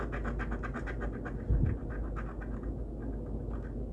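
A coin scratching the coating off a scratch-off lottery ticket in quick back-and-forth strokes, about ten a second, thinning out near the end. A dull low bump just under two seconds in is the loudest moment.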